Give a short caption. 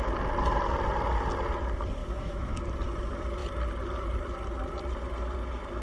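Wind rumbling on the microphone, with a motor vehicle's engine running steadily.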